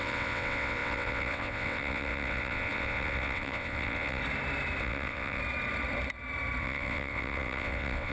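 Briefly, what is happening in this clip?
Formula Mazda race car's rotary engine at racing speed, heard from the onboard camera with wind rushing over the car. The engine pitch climbs and falls through gear changes and corners.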